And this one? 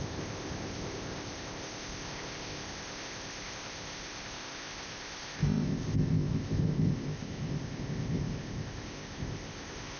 Soundscapes > Nature
STORM-Samsung Galaxy Smartphone, CU Thunderstorm, Severe, Rain, Wind Nicholas Judy TDC
A severe thunderstorm with very heavy rain, booming, rumbling and crashing.
Phone-recording, wind, rain, crash, thunderstorm, rumble, boom, thunder, severe